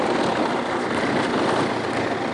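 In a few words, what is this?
scooter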